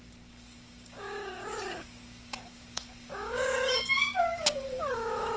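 Domestic cat meowing in a soft, drawn-out way: one call about a second in, then a longer call and a call that falls in pitch in the second half.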